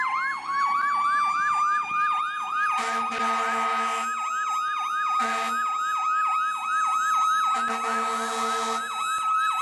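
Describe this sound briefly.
Fire engine responding under sirens.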